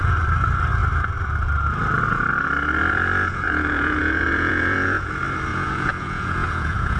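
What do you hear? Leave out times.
Single-cylinder four-stroke engine of a 1981 Honda XL500 café racer running under load, heard from the rider's position on the bike, its note shifting as the throttle changes.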